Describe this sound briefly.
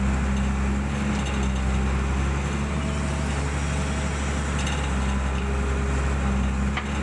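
Hydraulic excavator's diesel engine running steadily, heard from the cab, with a whine that comes and goes as the arm and bucket move through the mud of a drain.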